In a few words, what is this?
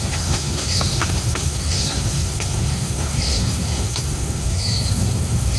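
bird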